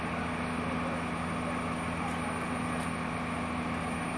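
A heavy engine running steadily: an even, unchanging drone with a low hum.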